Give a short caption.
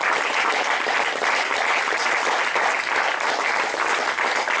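Audience applauding steadily.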